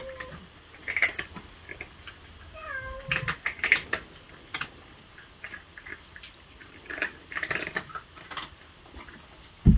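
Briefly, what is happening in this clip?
Cats crunching dry cat food, a scatter of small crisp cracks.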